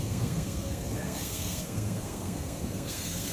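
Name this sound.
tissue machine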